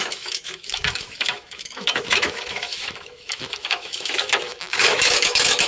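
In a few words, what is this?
equipment handling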